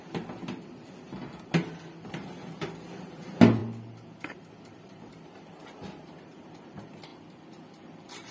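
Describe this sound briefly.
Metal baking tray and oven rack clattering and knocking as a tray of buns is loaded into a countertop electric oven.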